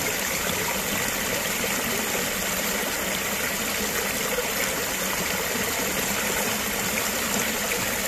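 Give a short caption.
A brook running: an even, unbroken rush of flowing water.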